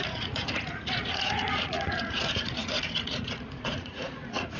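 Fingers mashing roasted tomatoes into chutney in a small steel bowl: wet squishing and scraping with many small clicks.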